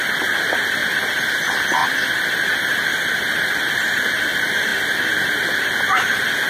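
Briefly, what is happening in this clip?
Steady high-pitched outdoor drone, with a few short rising chirps.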